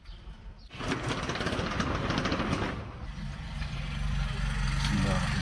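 Car engine cranked by its starter and catching about half a second in, then running at a steady low idle. A sharp knock comes at the very start.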